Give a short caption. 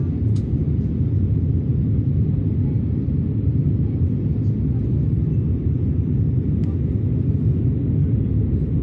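Steady cabin noise of an easyJet Airbus jet airliner on approach, heard from a window seat: a dense, even low rumble of engines and airflow that holds level throughout.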